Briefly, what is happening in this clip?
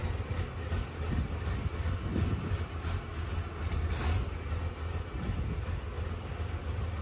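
Turbocharged six-cylinder diesel engine of a Fordson Major tractor puller running as the tractor drives off and about the yard.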